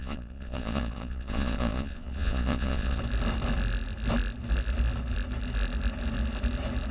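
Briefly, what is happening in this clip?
Glider ground roll on a grass strip under aerotow: the wheel rumbling and rattling loudly over the turf, with the tow plane's engine running ahead.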